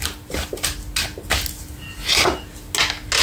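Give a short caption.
Tarot cards being handled over a tabletop spread: a scattering of faint, light clicks and taps.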